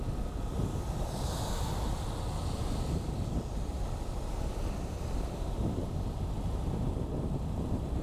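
Wind buffeting the microphone of a motorcycle under way, over steady engine and road rumble. A brief hiss joins in about one and a half seconds in.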